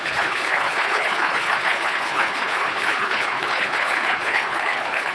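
A large audience applauding, a dense steady clapping.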